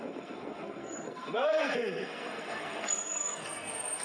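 A single drawn-out shouted call, rising then falling in pitch, about one and a half seconds in, over the steady murmur of a street crowd. A thin high tone comes in about three seconds in.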